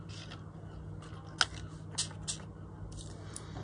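Hands working on paper craft tags at a cutting mat: a few short, sharp clicks and brief hisses spread through the second half, over a faint steady hum.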